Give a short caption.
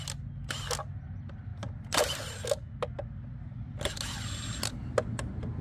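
Milwaukee cordless impact wrench driving lug nuts on a truck wheel: short bursts and metal clatter while the hubcap comes off.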